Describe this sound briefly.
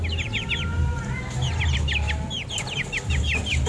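Half-grown young chickens calling throughout.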